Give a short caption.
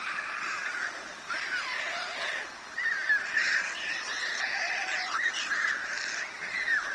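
Young white storks in the nest calling over and over with short, rising-and-falling begging calls while they pick up food.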